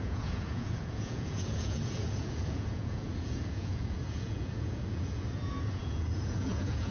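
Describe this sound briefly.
Double-stack intermodal freight train of container well cars rolling past: a steady low rumble of wheels on rail with scattered clicks and rattles from the wheels and cars.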